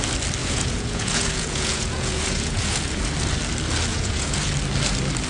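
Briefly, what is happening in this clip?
City street in the rain.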